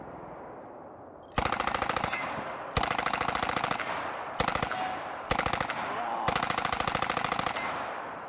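Lage MAX-41A submachine gun, a working M41A Pulse Rifle replica, firing five long full-auto bursts in quick succession starting about a second in, the last ending a little more than a second before the end, with the echo fading afterwards.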